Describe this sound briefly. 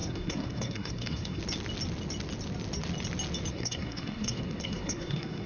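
Wood fire crackling in a tin stove: a steady, irregular run of small snaps and ticks over a low rumble of outdoor background noise.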